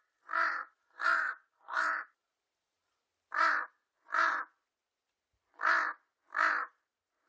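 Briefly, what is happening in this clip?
Large-billed crow cawing.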